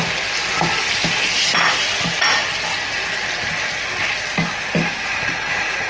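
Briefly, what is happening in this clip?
Masala gravy sizzling in a non-stick frying pan as fried chicken pieces are stirred in with a wooden spatula. Several short clicks come from the spatula against the pan.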